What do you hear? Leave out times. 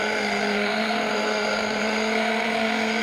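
Alpha Dragon two-stroke nitro glow engine of an RC buggy running at a steady speed, its pitch held level, during break-in. The engine is tuned very rich, so it is throwing a lot of unburnt oil out of the exhaust pipe.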